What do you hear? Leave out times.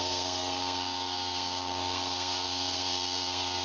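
Tabata 32 cc two-stroke backpack brush cutter running steadily under load, its eight-line nylon trimmer head cutting through tall grass with a constant hiss over the engine's whine.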